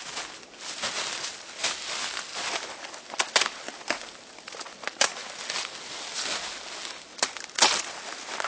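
Dry spruce twigs snapping and branches rustling as a person pushes through dense low branches on foot. The snaps are sharp and irregular, the loudest about three and a half seconds in and again about seven and a half seconds in.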